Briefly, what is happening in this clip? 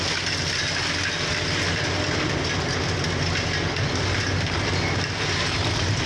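Hitachi Zaxis 870 LCR demolition excavator's six-cylinder Isuzu diesel running under load while its hydraulic crusher crunches through concrete, with rubble cracking and clattering down in a dense, continuous din.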